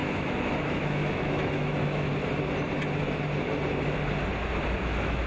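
Tea-leaf rolling machines running together: a steady, even mechanical noise with a low hum underneath.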